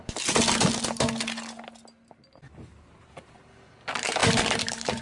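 Car tyre rolling over and crushing plastic toys: two loud bursts of plastic cracking and snapping, a toy hammer about half a second in and a toy garbage truck about four seconds in, each breaking apart under the wheel.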